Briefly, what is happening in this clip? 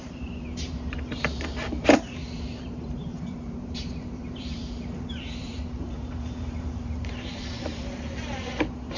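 Sharp clicks and knocks from hands and tools working on a subwoofer being screwed into a carpeted ported box.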